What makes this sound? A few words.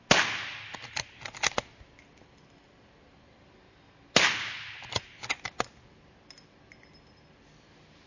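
suppressed rifle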